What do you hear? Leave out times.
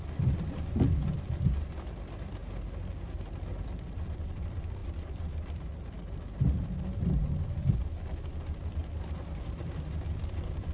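Rain falling on a car's windscreen and body, heard from inside the cabin, over a low road and engine rumble that eases as the car slows to a stop in traffic.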